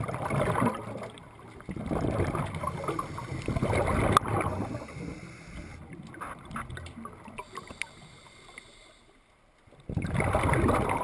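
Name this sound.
scuba bubbles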